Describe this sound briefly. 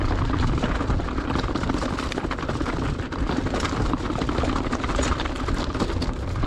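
Wind buffeting an action camera's microphone as a mountain bike rides fast down a rocky singletrack. The bike rattles and the tyres knock over stones in a steady stream of small clicks and knocks.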